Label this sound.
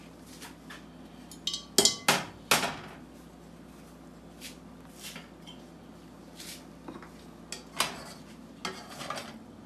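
spoon and pan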